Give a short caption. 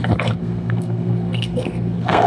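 A plastic potato-chip bag being handled and crinkled.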